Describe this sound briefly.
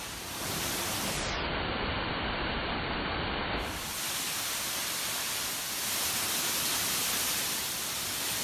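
Rushing water of a waterfall.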